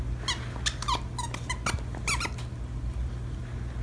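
Squeaker in a plush duck dog toy squeaked repeatedly as a dog chews it: a quick series of short, high squeaks in a few clusters over about two seconds.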